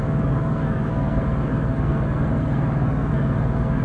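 Steady low background hum of room tone, with a few very faint ticks.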